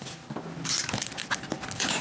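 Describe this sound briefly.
Plastic bag crinkling and rustling as it is pulled off a cardboard box, with the cardboard flaps scraping and knocking as the box is opened. A steady crackle full of sharp clicks.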